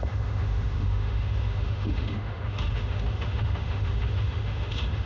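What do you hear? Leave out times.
Steady low rumble of an engine running.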